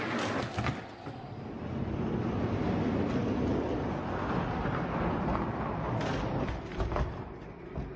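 Two die-cast toy monster trucks rolling fast down a plastic Hot Wheels track, a steady rattling rumble of plastic wheels on the track with sharp clicks at the joints. Near the end, knocks as they reach the finish gate and end stop, then the rumble dies away.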